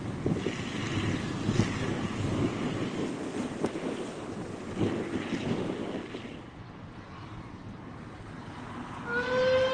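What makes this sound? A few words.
steam locomotive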